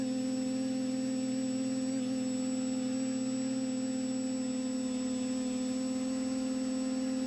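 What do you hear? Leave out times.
TBS Discovery Pro quadcopter's electric motors and propellers buzzing steadily in a hover, heard from the camera mounted on the craft.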